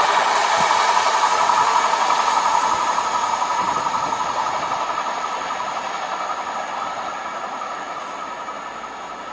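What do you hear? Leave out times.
An EP09 electric locomotive hauling a long rake of Russian Railways (RZD) passenger coaches passes through the station. The sound builds as it approaches, with steady whining tones over the rumble.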